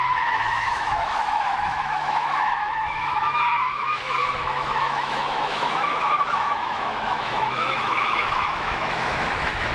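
Car tyres squealing without a break as a sedan drifts, the squeal wavering up and down in pitch. Underneath it the engine holds steady high revs.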